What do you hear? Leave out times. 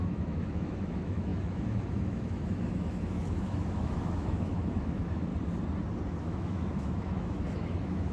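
Steady city street noise: a continuous low rumble of traffic with no single event standing out.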